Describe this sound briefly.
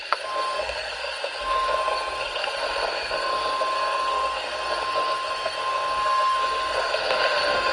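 NOAA Weather Radio warning alarm tone (1050 Hz) through a Midland weather radio's speaker.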